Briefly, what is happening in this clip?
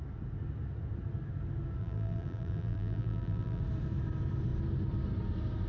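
Norfolk Southern intermodal freight train passing, heard muffled from inside a closed car.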